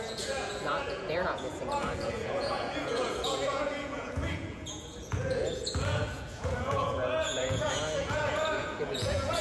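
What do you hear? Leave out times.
A basketball being dribbled and bouncing on a hardwood gym floor, with indistinct shouting and chatter of players and onlookers echoing in the large gym.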